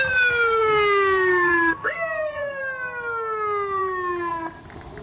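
Fire engine siren sounding two wails, each jumping up sharply in pitch and then sliding slowly down for about two seconds. It stops near the end.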